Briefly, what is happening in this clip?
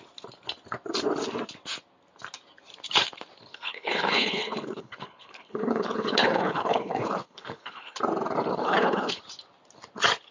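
A Presa Canario puppy and a Boston Terrier growling at each other in play while tugging at a toy.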